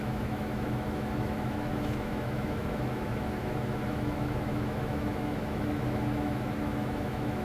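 Steady hum of running fan motors with a low, even drone and an airy hiss.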